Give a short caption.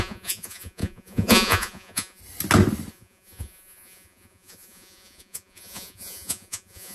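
Punch-down tool seating the wires of a Cat 5e cable into a keystone network jack.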